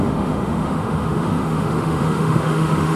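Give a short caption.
Heavily loaded diesel goods lorries passing close by one after another, with the engine note and tyre noise rising and falling as each goes past.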